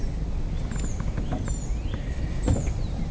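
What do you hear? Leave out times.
A small bird calling nearby.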